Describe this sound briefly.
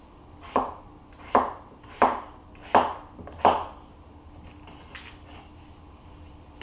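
Kitchen knife chopping a vegetable on a plastic cutting board.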